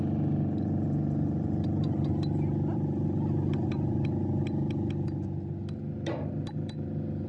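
An engine running steadily, with many light metallic clinks and taps over it and a louder clank about six seconds in.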